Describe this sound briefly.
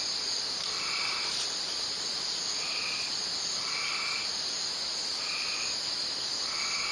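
A steady high-pitched chorus of night insects.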